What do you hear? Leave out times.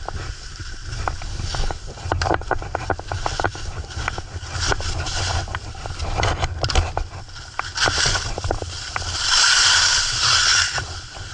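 Wind rumbling over a GoPro's microphone during a ski descent.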